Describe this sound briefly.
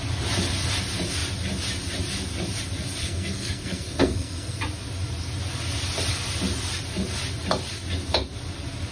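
Wok stir-fry over a high-output gas burner: the burner's steady rumble under the hiss of food sizzling in the carbon-steel wok. Several sharp clinks of the metal ladle against the wok as potato-starch slurry is stirred in to thicken the sauce.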